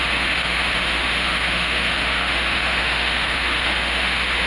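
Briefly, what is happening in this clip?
Thinly sliced onions, bell peppers and mushrooms sizzling steadily in hot oil in a frying pan.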